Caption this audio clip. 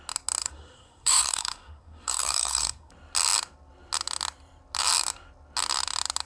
Sound effects > Objects / House appliances
MECHRtch-Blue Snowball Microphone, CU Wrench Nicholas Judy TDC
Blue-brand, Blue-Snowball, foley, ratchet, wrench